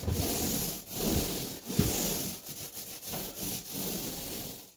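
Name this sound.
paint roller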